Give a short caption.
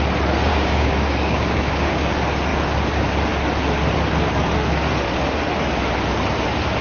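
Fast-flowing floodwater rushing steadily across a road and spilling over its edge, with a low hum underneath.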